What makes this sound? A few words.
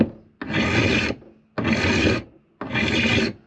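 file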